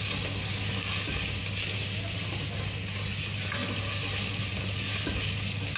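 A tadka of garlic, cumin, mustard seeds and asafoetida sizzling and frying in hot fat in an enamelled pot while being stirred with a spatula. The spatula knocks sharply against the pot about three and a half seconds in and again, loudest, about five and a half seconds in.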